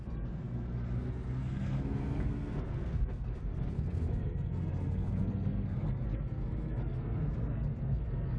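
BMW E36 driving, heard from inside the cabin: a steady low engine and road rumble over a rough road surface, with the engine note rising briefly about one and a half seconds in.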